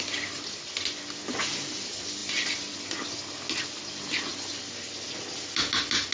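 A plastic rice paddle scraping and scooping cooked rice in a metal rice-cooker pot. Near the end comes a quick run of about eight sharp knocks.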